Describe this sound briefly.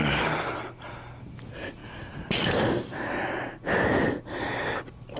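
A man groans with effort.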